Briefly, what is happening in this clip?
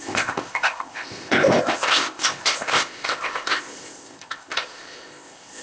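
Irregular clicks, knocks and rattles of plastic radio-controlled car parts being handled and fitted together during assembly.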